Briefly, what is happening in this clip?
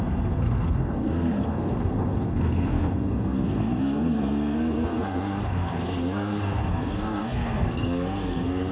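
Fantic XE 300 two-stroke enduro motorcycle engine being ridden hard off-road.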